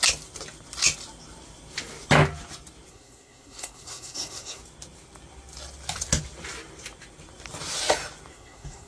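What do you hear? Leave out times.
Largemouth bass being cut into pieces with a blade through the backbone: a run of sharp clicks and snaps.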